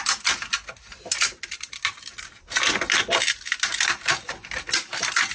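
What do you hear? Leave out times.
Metallic clicking and rattling as a screwdriver works the clamp screw of a motorcycle's chrome headlight trim ring and the ring is worked loose and lifted off.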